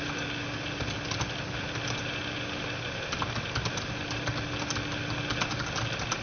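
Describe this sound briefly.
Computer keyboard being typed on, keystrokes clicking in bursts with short pauses between them.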